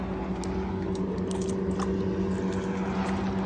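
Boat engine running steadily, a low even hum with a few faint clicks over it.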